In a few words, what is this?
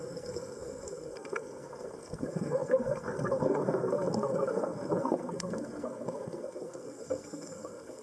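scuba bubbles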